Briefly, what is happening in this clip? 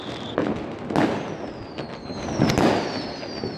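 Many fireworks and firecrackers going off at once: sharp bangs over a constant crackle.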